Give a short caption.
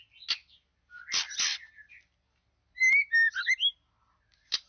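White-rumped shama (murai batu) singing loudly: varied whistled phrases broken by short pauses and mixed with sharp, harsh clicking notes.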